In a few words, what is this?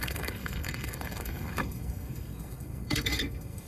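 pouring water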